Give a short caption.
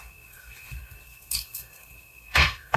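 A cut lime and hands rubbing lime juice over raw pork chops on a cutting board: faint wet squelches and light taps.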